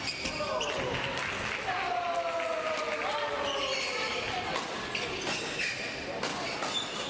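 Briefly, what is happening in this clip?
Badminton play echoing in a large sports hall: sharp racket strikes on shuttlecocks and sneaker squeaks on the court floor, mixed with the voices of players and onlookers.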